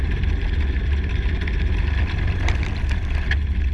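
Four-stroke go-kart engine running steadily, heard from a camera mounted on the kart as a constant low drone, with a few light clicks about three seconds in.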